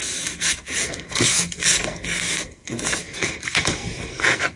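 Hands rubbing and smoothing a sheet of thick 140 lb watercolor paper down onto a canvas panel: faint, irregular rubbing strokes, with one sharper scrape about three and a half seconds in.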